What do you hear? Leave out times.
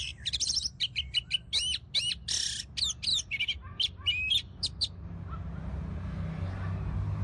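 Orange-headed thrush singing.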